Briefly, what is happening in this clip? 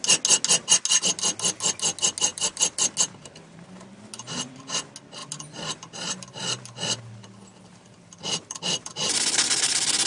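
A flat hand file rasping across the cast-iron jaws of a Stanley mini anvil vice, in even back-and-forth strokes.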